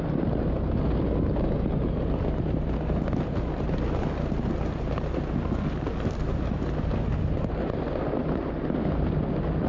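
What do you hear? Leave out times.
Many fireworks going off at once in a dense, continuous barrage of bangs and crackles.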